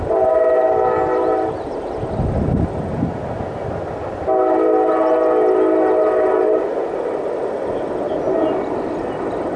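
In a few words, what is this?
train horn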